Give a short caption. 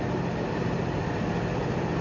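Diesel-electric freight locomotives idling at a standstill.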